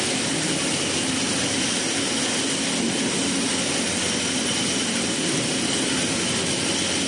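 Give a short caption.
Industrial egg boiling and shelling line running: machinery noise, a constant hiss with a few steady hums underneath.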